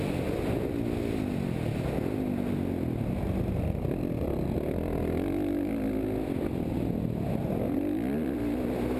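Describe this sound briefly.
Motocross dirt bike engine revving hard and rolling off again and again as the rider accelerates, shifts and brakes around the track, heard close up from the rider's helmet.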